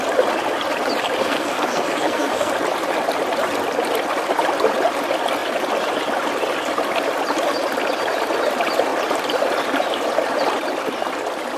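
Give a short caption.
Scattered bird chirps over forest background noise.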